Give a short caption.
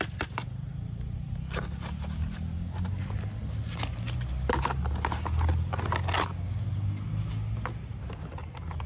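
Plastic toy jeep parts being handled and pressed together: scattered sharp clicks and clacks of hard plastic.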